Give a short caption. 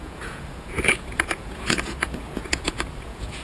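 Footsteps crunching and scuffing over debris on a concrete floor.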